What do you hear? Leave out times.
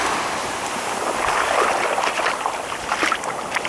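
Small ocean waves breaking and washing up a sand beach, with wind buffeting the microphone.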